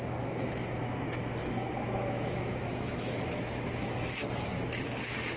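Steady low hum of indoor room noise, with a few faint clicks, such as a phone being handled.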